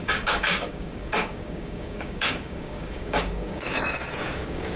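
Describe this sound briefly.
Steel hex key ticking and clicking against an office-chair armrest bolt as it is turned, a dozen or so light metallic clicks.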